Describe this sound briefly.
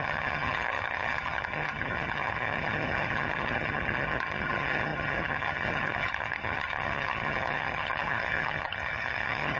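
Downhill mountain bike rolling fast over a dirt trail: tyres and frame rattling and knocking over bumps, under a steady rush of wind on the chest-mounted camera.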